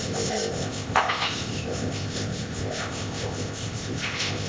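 Electric potter's wheel running with a steady motor hum while wet clay rubs under the hands on the spinning pot, giving a fast, regular swishing. A short tap comes about a second in.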